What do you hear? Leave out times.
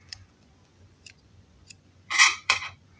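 Plastic toy train chassis being handled and worked on with a screwdriver: scattered light clicks and ticks of small plastic parts.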